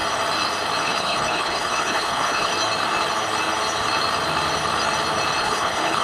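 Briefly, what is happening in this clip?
A few light knocks.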